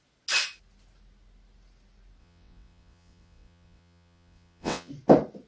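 A single short, sharp click of a DSLR's shutter firing a frame with the studio flash, followed by a faint low mains hum. Near the end come a few louder short sounds and a voice saying "okay".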